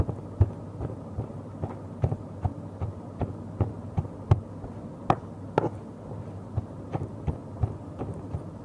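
Fried ridge gourd being mashed into chutney in a heavy pan: irregular soft knocks and clicks, about two a second, against the pan, a few of them sharper and louder around the middle.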